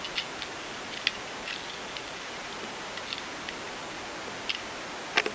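Scattered light clicks and ticks from a 1:10 scale model Stirling's twin tail wheel retract and steering linkage, small metal horns, springs and wire being worked by hand, over a steady faint hiss. A few sharper clicks come together near the end.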